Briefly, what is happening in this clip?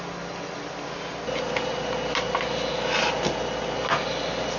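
Handling sounds on a wooden cutting board: a few short knocks and taps as a raw white-fish fillet is set down and positioned.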